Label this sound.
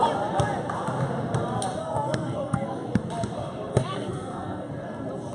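basketball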